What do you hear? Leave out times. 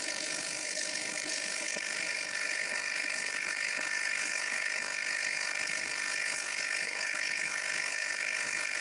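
AC TIG welding arc on aluminium from a Parweld XTM211Di inverter welder set to 50 Hz AC frequency, buzzing steadily as a bead is run.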